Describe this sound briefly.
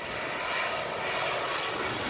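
Twin-engine jet airliner on final approach passing low overhead.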